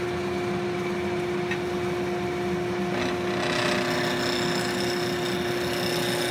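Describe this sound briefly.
Wood lathe and dust collector running with a steady motor hum.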